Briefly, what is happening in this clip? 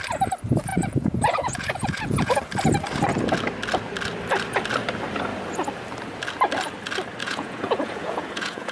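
A pack of African wild dogs scuffling and scrabbling in loose dirt as they dig out and attack a warthog in its burrow. There are many short scrapes and scattered high squeals and yelps.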